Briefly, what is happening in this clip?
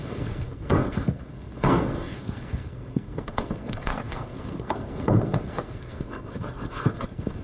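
Plastic push-pin retainers being pressed into a pickup's plastic inner fender liner: about a dozen sharp clicks and knocks at irregular intervals.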